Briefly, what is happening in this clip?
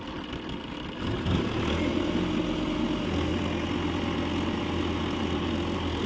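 Massey Ferguson tractor's diesel engine chugging at low speed.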